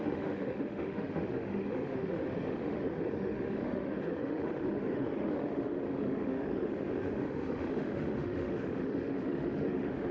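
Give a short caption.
Freight cars of a mixed manifest train (covered hoppers, boxcars, tank cars, a gondola) rolling past close by at steady speed: a loud, steady rumble of steel wheels on rail that does not let up.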